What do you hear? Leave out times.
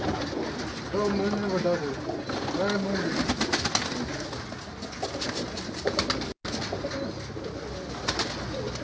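Domestic pigeons cooing repeatedly, short rising-and-falling calls one after another.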